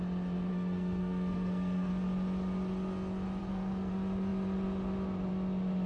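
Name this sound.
motorcycle engine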